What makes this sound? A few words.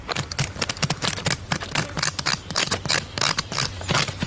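knife scraping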